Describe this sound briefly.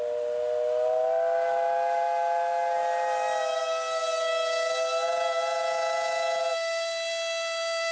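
Steam whistles of two 15-inch-gauge steam locomotives double-heading, blown together as one long, loud chord of several notes.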